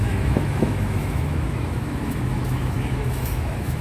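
Daewoo Nexia's 1.6-litre 16-valve E-TEC four-cylinder engine idling steadily, with two light clicks from the throttle-body fittings under a second in.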